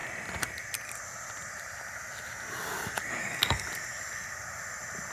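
A few faint plastic clicks and taps as a prefilled naloxone vial is threaded into its syringe injector, the sharpest about three and a half seconds in, over a low steady hiss.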